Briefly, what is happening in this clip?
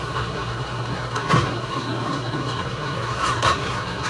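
A metal ice cream scoop knocking while scooping hard ice cream.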